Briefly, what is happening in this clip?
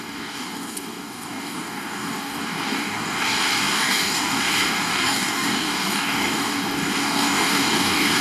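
John Deere 6250R tractor's six-cylinder diesel and Case IH LB436 HD large square baler running at work in straw. It grows louder as the outfit comes close, with a steady high whine at its loudest.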